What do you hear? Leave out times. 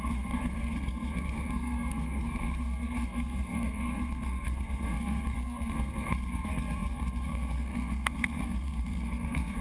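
Steady wind rumble over a bike-mounted action camera's microphone while riding a road bike, with road and tyre noise underneath. A few sharp knocks stand out.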